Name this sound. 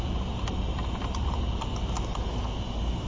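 milk crate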